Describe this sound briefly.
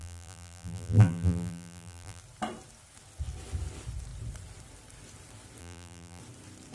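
Chopped onions and potatoes sizzling in hot oil in a metal kadhai, a steady hiss broken by a few sharp knocks.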